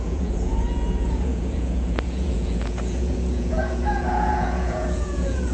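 A drawn-out bird call, about two seconds long, that slopes down in pitch at its end, over a steady low rumble; two sharp clicks come shortly before it.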